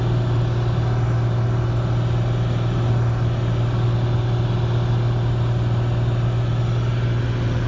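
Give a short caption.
Light aircraft's piston engine and propeller running steadily in cruise, heard inside the cabin as a loud, even low hum.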